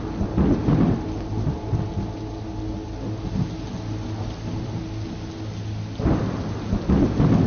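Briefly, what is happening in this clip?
Thunderstorm.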